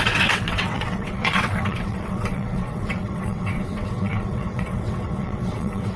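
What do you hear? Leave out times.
A marble rolling and clattering through a plastic toy marble run's funnels and tubes.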